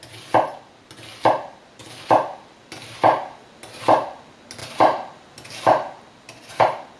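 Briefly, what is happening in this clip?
Morihei Hisamoto INOX gyuto, a molybdenum-stainless chef's knife, cutting an onion on a wooden cutting board.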